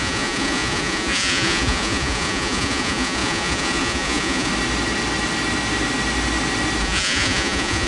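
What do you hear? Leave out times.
Hwacheon CUTEX 240 SMC CNC lathe running.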